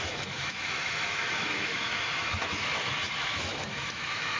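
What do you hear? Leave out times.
Mondial Pack MV100 Super Stabilo packaging machine running: a steady mechanical hiss and whir with occasional sharp clacks from its moving parts.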